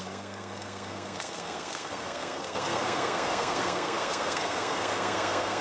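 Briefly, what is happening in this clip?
1992 Ford F-150 pickup driving on snow-packed streets, heard from inside the cab: the engine runs with its note rising and falling as the truck speeds up and slows, under steady tyre and road noise.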